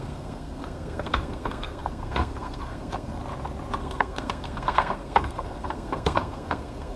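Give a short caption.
Irregular small clicks, taps and scrapes of a screwdriver and fingers working on the plastic and metal parts of a Sharp AR-M700 copier fuser unit.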